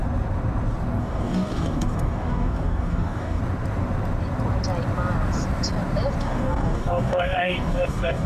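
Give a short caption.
Car interior road noise while driving: a steady low rumble of engine and tyres on the road, heard from inside the cabin.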